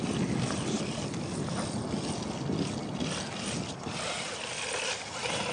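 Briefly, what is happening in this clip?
Haiboxing 2995 RC desert truck driving through snow, its tyres churning the snow and slush as it runs.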